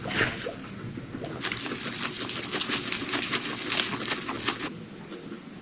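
Guinea pigs with a short squeak about half a second in, then a rapid run of dry clicks and rustles lasting about three seconds.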